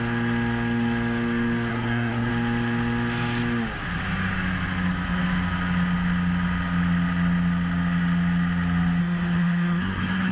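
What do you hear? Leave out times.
Onboard sound of a 1400 mm radio-controlled J-3 Cub's electric motor and propeller: a steady whine held at one pitch.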